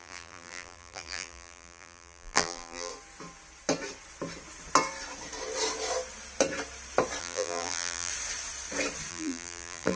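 Food frying in hot oil in a metal wok, sizzling, while a spoon scrapes and knocks against the pan as it is stirred. The sizzle grows louder from about halfway through.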